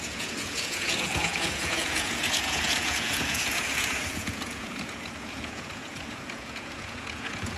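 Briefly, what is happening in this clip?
1/80-scale (J gauge) model train running on its track: a steady rattling roll of small metal wheels with a fast patter of clicks over the rail joints.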